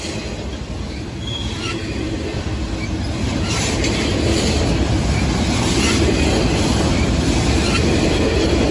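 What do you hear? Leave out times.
Norfolk Southern freight train's enclosed autorack cars rolling past: a steady low rumble of steel wheels on the rails.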